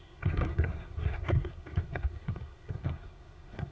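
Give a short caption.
Handling noise on a body-worn action camera: fabric rubbing and knocking against the camera as the wearer moves and walks, in irregular bumps and rustles with a low rumble.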